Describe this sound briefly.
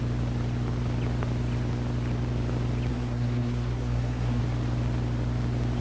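Steady low hum with hiss, and a few faint scattered clicks as a keyboard is typed on.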